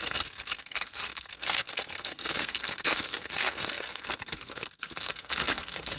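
A clear plastic bag crinkling and crinkle-cut paper shred filler rustling as hands handle items in a packed box, with irregular sharp crackles that stop shortly before the end.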